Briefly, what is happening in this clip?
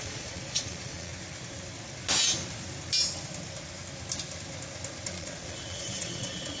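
Sledgehammer blows on a rod-handled blacksmith's cutting chisel set on steel rebar over an anvil.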